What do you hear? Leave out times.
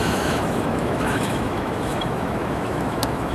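Red antifreeze coolant pouring steadily from a plastic jug through a funnel into a truck's cooling system as it is refilled, with a few light clicks.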